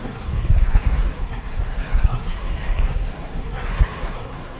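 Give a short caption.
Riverside bush ambience.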